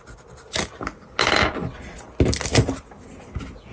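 A graphite pencil put down on the desk: a light click, then a sharp clatter about one and a half seconds in, and another smaller clatter a second later. It sounds as if the pencil were thrown down.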